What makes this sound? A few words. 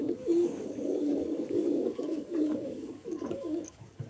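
pigeon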